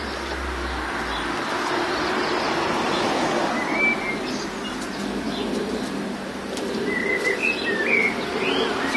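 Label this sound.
bird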